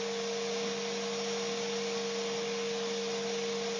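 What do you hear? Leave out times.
Numatic George wet-and-dry vacuum running steadily while its hand tool is worked back and forth over a wet stain on carpet.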